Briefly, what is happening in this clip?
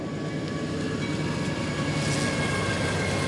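Norfolk Southern freight locomotive horn sounds a short note.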